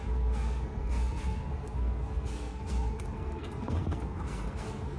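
Close-up chewing of a fried chicken sandwich with the mouth closed: irregular soft smacks and low rumbling thuds, over a steady faint hum. A brief throat sound about four seconds in.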